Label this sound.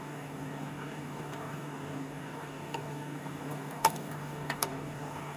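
spatula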